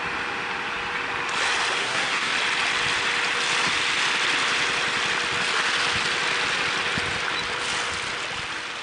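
A dense shoal of catfish thrashing and splashing at a pond's surface as they feed on scattered pellets: a continuous churning, splashing water noise that swells about a second in and tapers off near the end.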